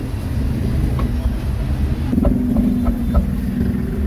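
Steady low rumble of street traffic. From about two seconds in, a meat cleaver chops quickly on a wooden chopping block, about five knocks a second.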